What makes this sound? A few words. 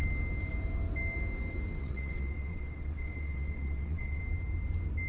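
car chime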